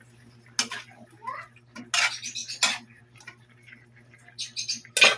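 Metal ladle stirring a pot of chicken stew in a metal wok, clinking and scraping against the pan in a series of sharp knocks. The loudest clink comes about five seconds in.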